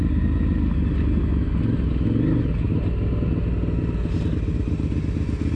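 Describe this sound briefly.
KTM 950 Super Enduro's V-twin engine running under load on a dirt trail.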